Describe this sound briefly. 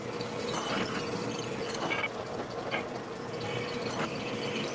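Drill press running steadily with an even hum while its bit cuts through steel square tubing, with several short metallic clicks and clinks as the tubing shifts on the iron table.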